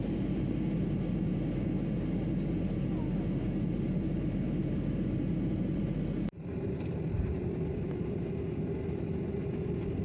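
Airliner cabin noise: the steady rush of jet engines and airflow heard from inside the passenger cabin during the descent. About two-thirds of the way in it cuts off suddenly and gives way to a different steady engine noise with a held hum as the aircraft moves on the ground after landing.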